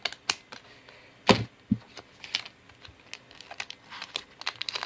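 Scissors cutting open a foil Pokémon card booster pack, then the foil wrapper crinkling in irregular sharp clicks as the cards are pulled out. The loudest snap comes about one and a half seconds in.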